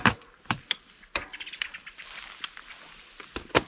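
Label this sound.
clicks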